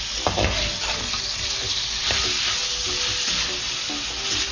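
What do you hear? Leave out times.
Shrimp sizzling as they fry in a little oil in a metal pot, with the scrape and stir of a spoon through them.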